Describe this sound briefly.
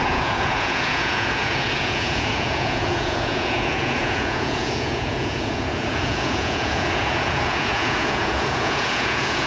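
Airbus A319 airliner's two jet engines at taxi power, a steady rushing whine with a high whistle.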